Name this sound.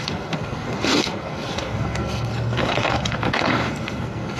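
knife scraping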